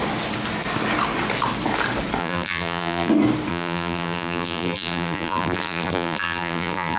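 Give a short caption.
Close-miked eating sounds: chewing, lip-smacking and small wet clicks as jerk chicken is bitten and pulled off the bone by hand.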